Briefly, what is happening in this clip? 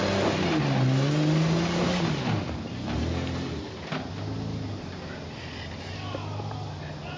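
Toyota 80-series Land Cruiser engine revving repeatedly, its pitch climbing in steps and dropping back, as it works over a slippery trail.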